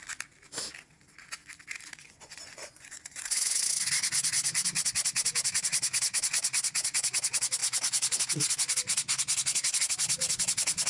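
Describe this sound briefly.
A power grinder runs against the steel cleaver blade with a steady motor tone under its grinding noise.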